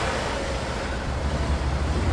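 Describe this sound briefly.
A simulated truck engine sound from an RC model tow truck.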